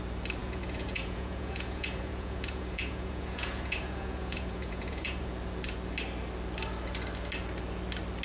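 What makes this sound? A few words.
hard drive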